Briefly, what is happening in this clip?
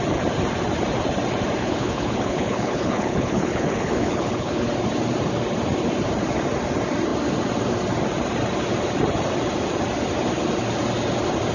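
Heavy engine of the Coast Guard tender Snell running steadily with a constant hum while its crane lifts a load.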